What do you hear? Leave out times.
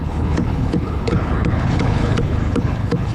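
Wooden pestle pounding a paste in a steel tin.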